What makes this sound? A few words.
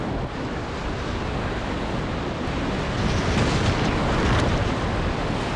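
river rapids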